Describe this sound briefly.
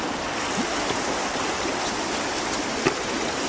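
Fast-flowing river rushing and gurgling over rocks in a steady, even wash of water noise.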